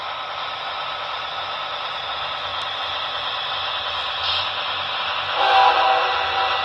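Model train locomotive running along the layout track, a steady hissing running noise that grows slowly louder as it comes closer. Near the end a louder tone with several pitches at once sounds briefly.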